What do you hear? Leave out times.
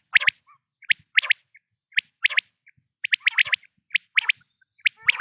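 Common quail calling.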